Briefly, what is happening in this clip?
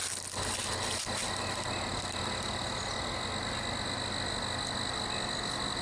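A steady high-pitched drone over a faint low hum throughout.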